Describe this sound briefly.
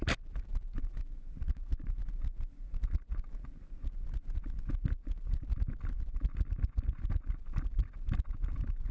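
Mountain bike ridden fast down a rough dirt forest trail, picked up by a camera on the bike or rider: a constant rumble of wind and tyre noise with dense rattling and knocking from the bike over bumps and roots.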